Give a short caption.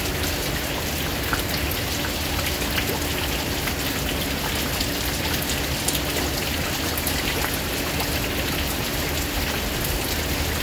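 Steady rain falling, an even hiss dotted with many small, sharp drop ticks and splashes close by.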